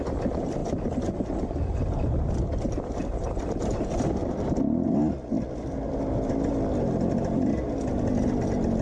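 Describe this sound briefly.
Suzuki dirt bike engine running as the bike rides down a rough gravel trail, heard through the onboard camera microphone as a dense rumble with rattling.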